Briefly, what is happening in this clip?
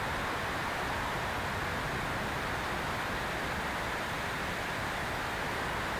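Steady rushing wind noise from airflow over the onboard camera's microphone on an electric RC airplane in flight.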